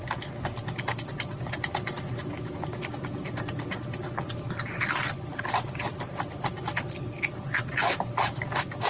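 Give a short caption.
A person eating.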